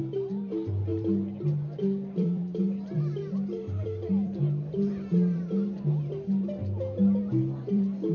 The family's pizza order is called out. Hornby Island's Amani Marimba band entertains a large mellow crowd.